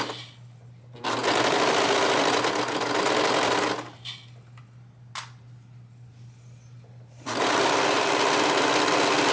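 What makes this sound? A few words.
serger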